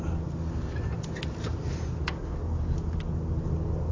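A few light clicks and taps of hand work under the hood, over a steady low hum.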